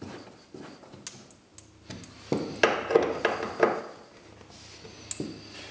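Small clicks and taps of screws and a screwdriver being handled by hand, with a louder stretch of knocking and rustling in the middle.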